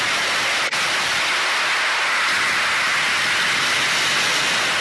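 Loud, steady hiss of static-like noise, with a brief dropout about a second in.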